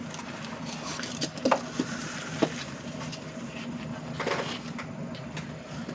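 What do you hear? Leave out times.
Cardboard shipping box and plastic wrapping being handled: irregular rustling, scraping and light knocks as a guitar is pulled out of its box.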